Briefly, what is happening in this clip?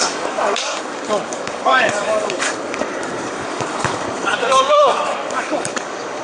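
Futsal ball being kicked during play: a series of sharp, scattered knocks.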